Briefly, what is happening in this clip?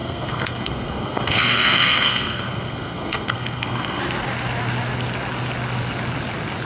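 A cast with a baitcasting reel.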